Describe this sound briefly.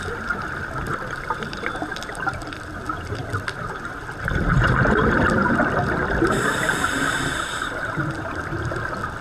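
Scuba breathing through a regulator under water.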